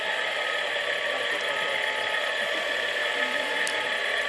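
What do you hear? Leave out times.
Radio-controlled model fire trucks running, a steady engine-like drone and whir with several held tones.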